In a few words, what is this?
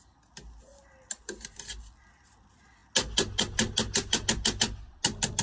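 scraping tool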